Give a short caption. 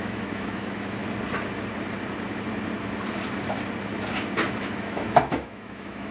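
Steady low machine hum with a few light knocks and clicks.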